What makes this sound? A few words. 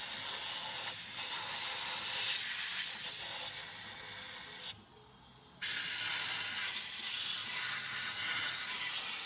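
air gun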